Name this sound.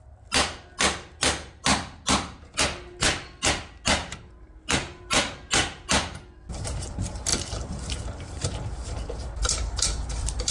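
screwdriver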